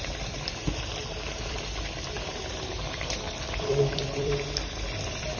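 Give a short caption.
Patties of mashed potato and leftover roti deep-frying in hot refined oil in an iron kadhai: a steady sizzle with scattered faint crackles.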